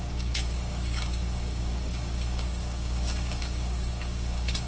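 Light clicks and taps of thin glass mirror strips being handled and set against each other on a stone work surface. The sharpest click comes about half a second in, with scattered fainter ones after it, over a steady low hum.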